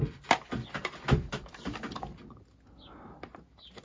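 Plastic cassette tape cases clicking and knocking against each other as they are sorted through and one is picked up: a scattered run of small clicks in the first half.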